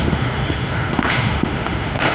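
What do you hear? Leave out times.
Cricket balls being struck by bats and pitching in the practice nets.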